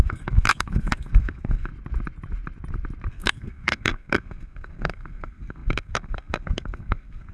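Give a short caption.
Knocks and rattles of a GoPro camera strapped to an Alaskan Malamute's back harness, jolted with each step as the dog walks.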